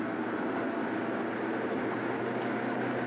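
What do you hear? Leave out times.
Traction motors of a JR Kyushu 103 series 1500-subseries resistor-controlled electric train, heard from on board the motor car, as the train accelerates: the motor whine slowly rises in pitch and grows louder, over a steady low hum.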